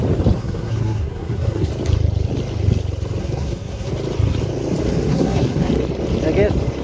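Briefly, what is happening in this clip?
Wind rushing over the microphone with the low rumble of a motorcycle riding along a rough dirt road.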